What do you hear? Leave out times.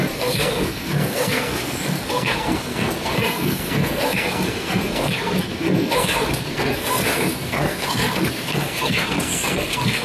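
Paper cup forming machine test-running at about 68 cups a minute: a steady, dense clatter of rapid mechanical clicks from its indexing turret and moulds.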